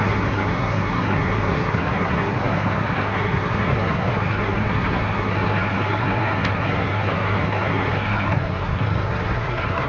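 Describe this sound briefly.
RK 37 compact tractor's diesel engine running steadily as it pulls a dump trailer.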